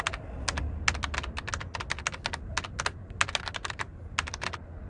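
Keyboard typing: keys clicking in quick, irregular runs over a faint low rumble.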